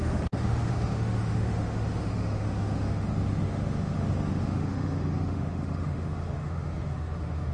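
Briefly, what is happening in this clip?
Royal Enfield Continental GT 650's parallel-twin engine running at high cruising speed amid heavy wind rush.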